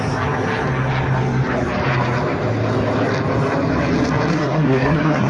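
Engine noise of a military airplane flying an air-show display, loud and steady, growing slightly louder in the second half.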